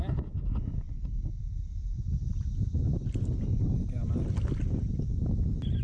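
Wind buffeting the microphone, a steady low rumble, with a few short knocks and clicks as a landing net and fishing gear are handled aboard a sit-on kayak.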